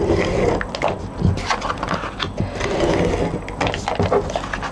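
Stampin' Up! Fast Fuse adhesive applicator laying adhesive strips along the edges of cardstock: several short dispensing runs with sharp clicks between them, and the card rustling under the hands.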